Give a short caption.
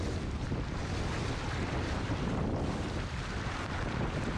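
Strong wind buffeting the microphone over the rush of a fast-flowing, flooded river.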